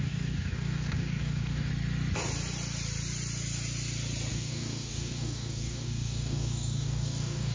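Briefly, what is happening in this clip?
Pressure washer running with a steady low hum while water hisses from the nozzles of a wheeled undercarriage cleaner spraying the car's underbody and the wet pavement.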